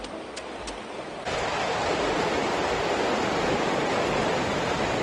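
Rain falling steadily, a dense even hiss that comes in abruptly about one and a half seconds in and cuts off just before the end; before it, only a fainter background hiss.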